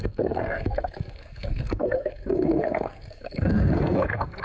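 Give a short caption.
Underwater sound on a freediver's action camera: water gurgling and rushing against the housing as it moves along the reef, with many irregular sharp clicks.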